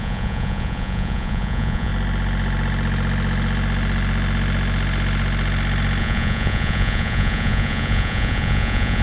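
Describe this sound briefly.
John Deere compact tractor's diesel engine running under load as its front loader pushes a floating dock down the bank.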